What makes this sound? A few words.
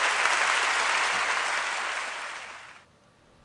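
applause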